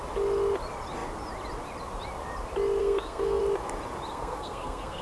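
British ringback tone on a mobile phone's speaker: the double 'ring-ring' pulses, one pair just ending as it begins and another about three seconds in. The call is ringing out, not yet answered.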